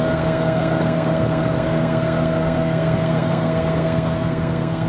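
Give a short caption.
Motorboat engine running steadily while the boat moves along the river.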